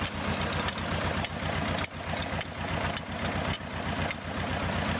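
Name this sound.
tractor engine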